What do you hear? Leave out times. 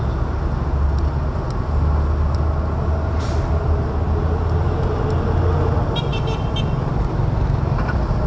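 Market street traffic: a steady rumble of engines.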